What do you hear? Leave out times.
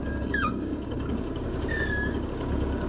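Honda Gyro X TD01 two-stroke scooter engine.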